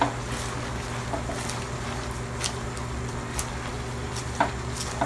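Water spinach stir-frying in an aluminium wok: faint sizzling and a wooden spatula stirring the leaves, with scattered light clicks against the pan, over a steady low hum.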